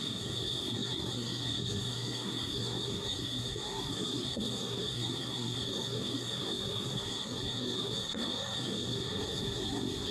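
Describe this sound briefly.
Steady high-pitched chirring of night insects, crickets or similar, with a faint low hum beneath.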